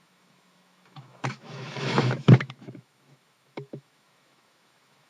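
Handling noise: about a second and a half of rustling with sharp clicks mixed in, loudest about two seconds in, then two short clicks about three and a half seconds in.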